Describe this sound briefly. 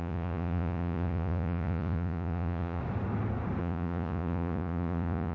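Steady road and engine noise of a moving car, heard from inside the car.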